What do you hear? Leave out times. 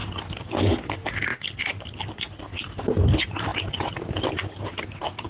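Close-miked chewing and crunching of food, with irregular sharp, crisp crunches among steadier chewing, as of raw napa cabbage leaf being bitten and chewed.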